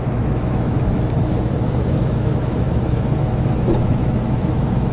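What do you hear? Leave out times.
Steady low hum with a faint hiss: constant background noise of the recording room.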